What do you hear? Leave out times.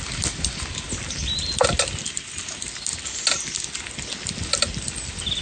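Spoon clicking and scraping in a metal camping pot while soup is eaten: irregular light taps, a few with a short metallic ring, over a faint low rumble.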